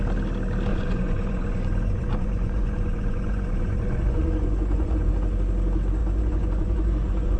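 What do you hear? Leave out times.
Boat outboard motor running steadily under way.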